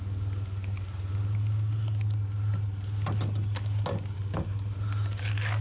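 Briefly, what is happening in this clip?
Idling truck engine humming steadily.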